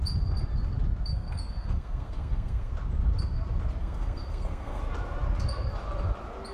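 Footsteps clicking sharply and irregularly on a hard floor, over a steady low rumble that drops away about six seconds in.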